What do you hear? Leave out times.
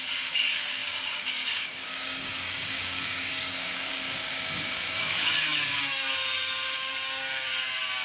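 Electric angle grinder with a diamond blade cutting into a marble slab: a loud, continuous grinding.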